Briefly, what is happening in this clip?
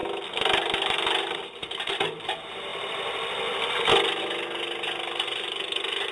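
Electric-motor-driven branch chipper running with a steady hum while its blades splinter wood.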